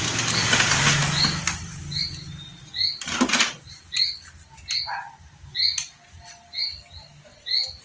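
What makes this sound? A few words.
bird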